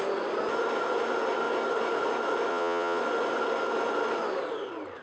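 Electric stand mixer running with its wire whisk beating vanilla into stiff meringue in a glass bowl: a steady motor whine with whisking noise. A click comes near the start, and about four and a half seconds in the mixer is switched off and winds down.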